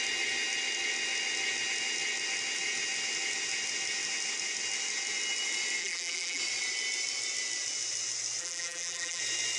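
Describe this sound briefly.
Sound decoder playing an EMD SD40-2 diesel locomotive engine sound through a single small loudspeaker: a steady, thin mechanical drone with little bass.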